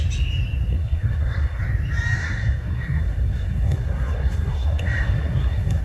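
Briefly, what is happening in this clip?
Several birds calling on and off, short calls and chirps, with a steady low rumble underneath.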